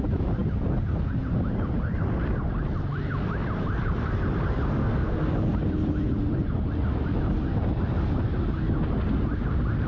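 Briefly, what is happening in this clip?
Heavy wind buffeting on the microphone of a pursuing vehicle moving fast through streets, mixed with the rumble of its running and road noise.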